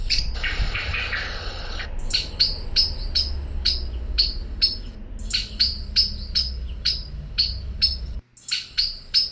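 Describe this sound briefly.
Eurasian blackbird calling.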